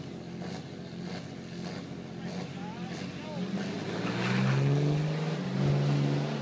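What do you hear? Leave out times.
Pickup truck engines idling at a drag strip start line.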